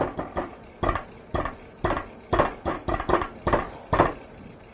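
Batter being spooned into muffin cups: a quick, uneven series of about fifteen clacks of a utensil against the mixing bowl and muffin tin, stopping a little over three and a half seconds in.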